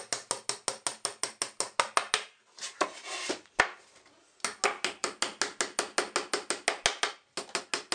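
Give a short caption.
A ratchet wrench being worked on a particleboard drawer.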